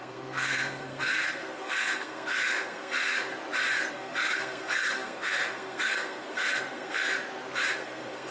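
Crow cawing in a steady series of about fourteen harsh caws, roughly two a second.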